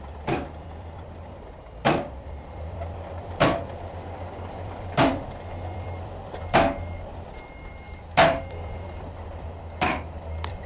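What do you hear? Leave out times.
Heavy earthmoving machine's diesel engine running steadily.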